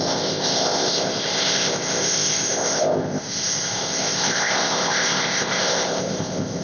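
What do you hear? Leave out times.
Boat underway in choppy water: its engine runs steadily under loud wind and rushing water on the microphone.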